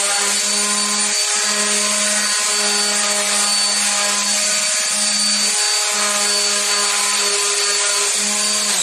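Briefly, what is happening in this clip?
Random orbital sander running on wooden boards with 220-grit paper, a steady motor hum with sanding noise.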